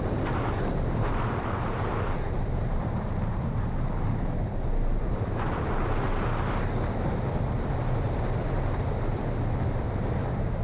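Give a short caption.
Airflow rushing over the microphone of a camera mounted on a hang glider in flight: loud, steady wind noise, with a few brief gusty swells.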